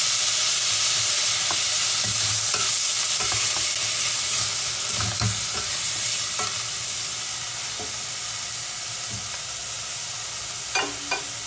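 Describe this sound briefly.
Ground pork, garlic and onion sizzling in oil in a steel pot, stirred with a wooden spatula that scrapes and knocks against the pot.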